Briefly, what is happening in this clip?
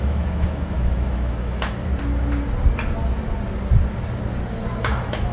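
Close-up eating sounds of a person chewing grilled skewered meat.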